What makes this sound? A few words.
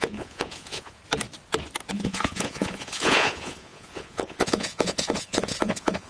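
wood chopping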